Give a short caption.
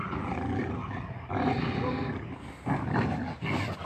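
Two Rottweilers growling in play as they pull against each other in a tug-of-war over a rope, a rough, near-continuous growl in irregular pulses.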